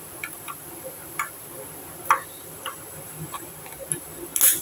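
Mustard seeds starting to pop in hot oil: faint, scattered ticks, with one sharper pop near the end.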